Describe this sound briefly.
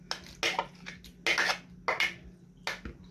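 A metal spoon clinks and scrapes against a glass jug in a string of short, irregular taps as diced tomatoes are scooped out.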